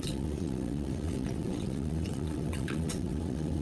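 Crisp waffle cone being bitten and chewed, a few faint, sharp crunches spread over the few seconds, with a low steady hum behind.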